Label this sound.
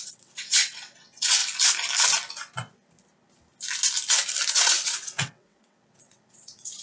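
card pack wrapper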